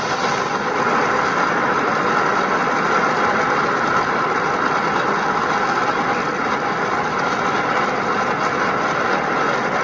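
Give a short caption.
Saturn V rocket's five F-1 engines roaring steadily at liftoff: a dense, unbroken rumble of rocket exhaust.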